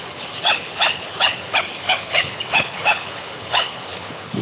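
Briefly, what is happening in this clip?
A flock of black-necked stilts calling: short, sharp, high notes in quick clusters of several, repeated over and over.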